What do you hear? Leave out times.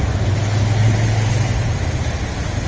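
Sea waves washing over shore rocks.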